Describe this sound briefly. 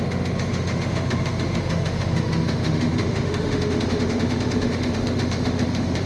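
Manitex 50128 boom truck crane's engine running steadily as heard from inside the operator's cab while the crane swings.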